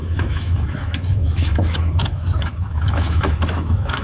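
Scratchy rustling and scattered small clicks of hands working loose wires in under a car door's rubber weatherstrip and plastic trim.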